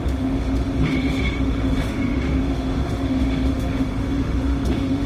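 A steady low mechanical hum with a rumble underneath, with a few faint high tones about half a second in.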